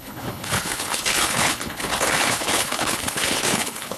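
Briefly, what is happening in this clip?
Baking paper crinkling and rustling as it is gathered up and lifted off a table.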